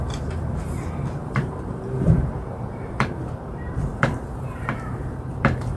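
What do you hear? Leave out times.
Eating with wooden chopsticks: a few scattered sharp clicks as the chopsticks tap against the plates, over a low steady background.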